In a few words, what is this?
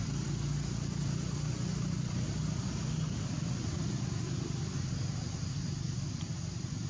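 vehicle engine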